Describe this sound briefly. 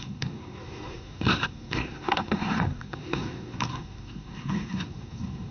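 Light clicks and taps from hands handling a small voltage-regulator circuit module and its wires on a TV motherboard.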